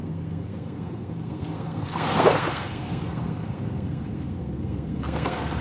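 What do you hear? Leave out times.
Small waves of a calm sea breaking on a sandy beach.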